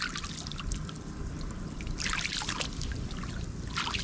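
Splashing and sloshing in shallow, muddy rice-paddy water as a person wades barefoot and reaches into it by hand, with bursts of splashing about two seconds in and again near the end.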